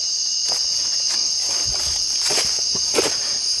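A steady, high-pitched, unbroken chorus of night insects, with a few faint footsteps on dry leaf litter and stones.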